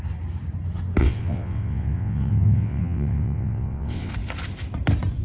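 A large rubber playground ball is struck with one sharp thump about a second in. The ball is sent up into the air, over a steady low outdoor rumble. A second thump comes near the end.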